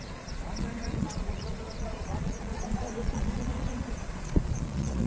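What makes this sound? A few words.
voices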